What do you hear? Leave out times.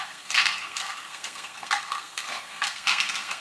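A LEGO Great Ball Contraption pump module running loaded with small plastic balls: an irregular stream of clicks and clatter as the balls knock against each other and the plastic parts while the pump pushes them through.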